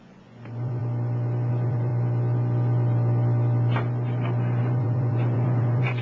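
A steady low machine-like hum with many overtones, starting less than a second in and holding level.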